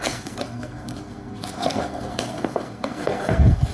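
Cardboard box opened by hand: scattered scrapes and clicks of the cardboard flaps and of a packaged earphone sliding out, with a few dull bumps near the end.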